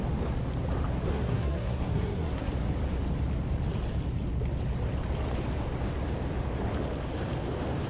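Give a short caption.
Wind buffeting the microphone, with sea waves washing and breaking against the rocks of a breakwater.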